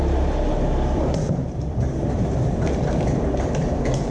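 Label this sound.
scissors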